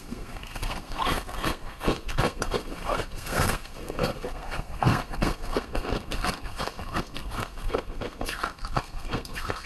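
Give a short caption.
Close-miked biting and chewing of frozen basil-seed ice: a steady run of crunches and crackles.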